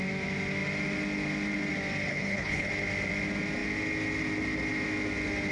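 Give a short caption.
Dune buggy's engine running and revving on board as it climbs and drops over sand, its pitch rising and falling with the throttle.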